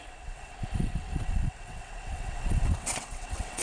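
Wind buffeting the camera microphone in uneven low gusts, with two brief sharp rustles near the end.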